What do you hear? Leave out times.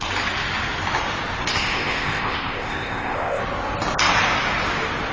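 Ice hockey skates scraping and carving the ice as play gets going: a sudden loud hiss that comes in surges as players push off.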